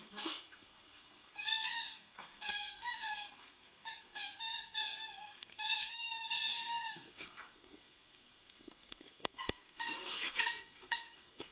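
A yellow squeaky dog toy squeaked over and over as a Welsh springer spaniel puppy chews it, in quick runs of squeaks, louder in the first half and fainter and more scattered later.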